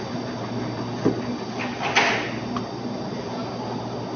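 Butcher's knife slicing through beef on a cutting board: a light knock on the board, then a short scraping swish a little past one and a half seconds in. All of it is over a steady mechanical hum with a faint high whine.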